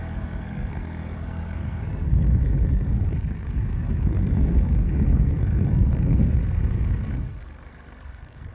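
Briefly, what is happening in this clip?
A winch engine runs steadily while hoisting a man-riding cage up a mast on its cable.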